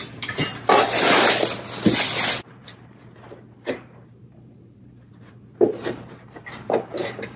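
A drum lampshade being handled and a part taken off it: a couple of seconds of loud rustling and scraping, then a few light clicks and taps.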